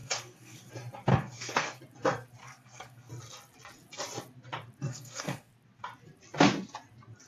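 Handling noise from a sealed hockey card box being unwrapped and opened and its packs set down on a glass countertop. Scattered rustles with sharp clicks and knocks, the loudest about six and a half seconds in.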